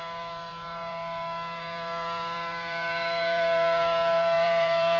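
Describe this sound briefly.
ACA Allertor 125 rotating electromechanical siren with 9/12-port chopper sounding a steady dual-tone chord: the alert signal at full speed. Its pitch holds level while the loudness swells and fades as the horn turns toward and away.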